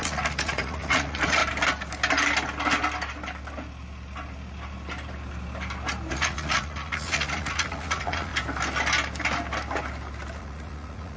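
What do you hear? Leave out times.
New Holland 50.2 mini excavator's diesel engine running steadily while its bucket tips and drags split firewood, the logs clattering and knocking together in several bursts.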